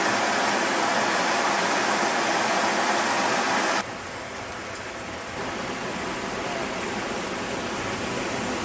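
Steady rush of water from a waterfall, a hiss-like roar across the whole range. About three and a half seconds in it suddenly drops in level and carries on quieter.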